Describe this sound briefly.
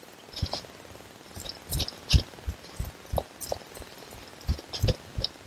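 Footsteps walking through dry fallen leaves on a forest trail.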